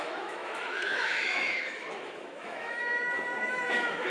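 A child's voice through the hall's microphone: a drawn-out cry that rises and falls about a second in, then a long, steady high-pitched call near the end.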